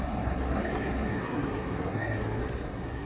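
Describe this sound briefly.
Helicopter flying low overhead.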